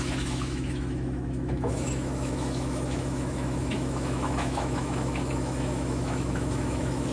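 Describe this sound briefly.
A kitchen tap runs water over strawberries in a bowl in the sink, with light knocks of the bowl against the sink.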